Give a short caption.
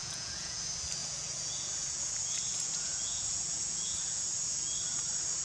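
Steady high-pitched drone of insects.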